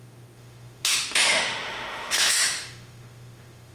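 Simulated gunshot sounds from a laser dry-fire training app, each marking a registered laser shot: two sharp reports about a third of a second apart a second in, then a third about a second later, each dying away quickly.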